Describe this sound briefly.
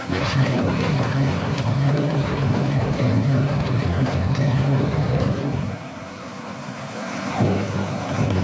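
Concrete block making machine running through its moulding cycle.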